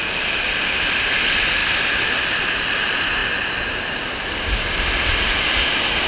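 Surf breaking and washing up a shingle beach, a steady hiss that swells over the first second or two. Wind buffets the microphone near the end.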